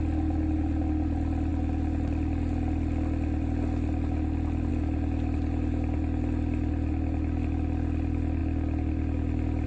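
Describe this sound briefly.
Cold start of a VW Scirocco R's turbocharged 2.0-litre four-cylinder through a Remus cat-back exhaust with the factory catalytic converter and no middle silencer: a short crank.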